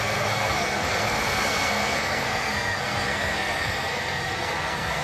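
Lifted diesel GMC pickup at full throttle with its rear tires spinning on pavement. Loud, steady engine and tire noise, with a high whine riding on top.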